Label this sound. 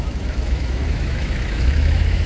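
traffic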